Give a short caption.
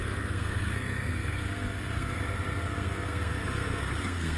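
Ski-Doo MX Z 700 snowmobile's two-stroke engine running at low speed.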